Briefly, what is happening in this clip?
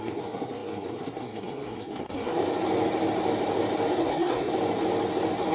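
Janome 393 mechanical sewing machine sewing a zigzag stitch.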